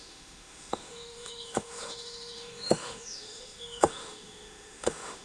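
Kitchen knife cutting pineapple and then green capsicum on a wooden chopping board, with a sharp knock each time the blade hits the board, about once a second. A small bird chirps and trills in the middle.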